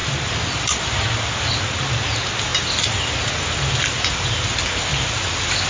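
Spoon clicking and scraping against a plate while eating: faint, scattered clicks, the sharpest about half a second in, over a low steady rumble.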